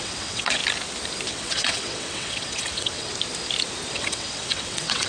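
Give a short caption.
Hands digging and scraping in dry, cracked mud: scattered sharp crunches and scrapes of breaking soil clods.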